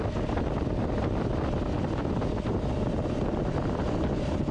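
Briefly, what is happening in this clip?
Steady wind noise on the microphone from riding a Honda Rebel 500 motorcycle at road speed, with a faint steady tone beneath it.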